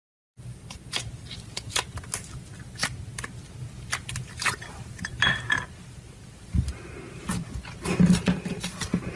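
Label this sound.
slime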